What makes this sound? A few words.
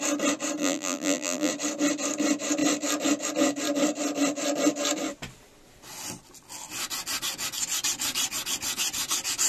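metal file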